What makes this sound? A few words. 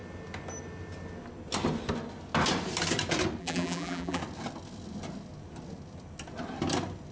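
kitchen tongs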